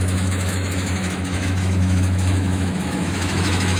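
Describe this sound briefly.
A large acorn huller.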